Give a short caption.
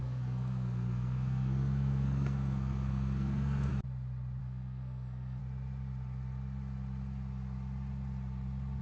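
Lifted Jeep Cherokee's engine working at low revs as it crawls over rocks.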